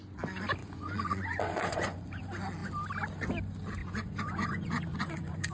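Chickens and white turkeys clucking and chirping in short calls as they crowd around food scraps, with a few sharp clicks among them.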